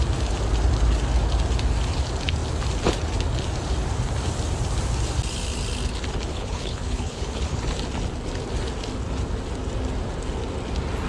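Merida Silex gravel bike's tyres crunching and crackling over a loose gravel track, with wind buffeting the microphone as a low rumble and one sharper tick about two and a half seconds in.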